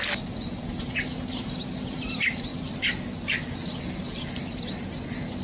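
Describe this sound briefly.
Crickets and other insects chirring steadily, with one constant high tone over the chorus, a low steady hum beneath it and a few faint scattered chirps.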